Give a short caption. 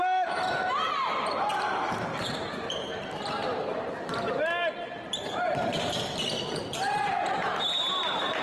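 Basketball game in a large gym: a ball bouncing on the hardwood court, sneakers squeaking in short rising chirps now and then, and voices of players and spectators echoing in the hall.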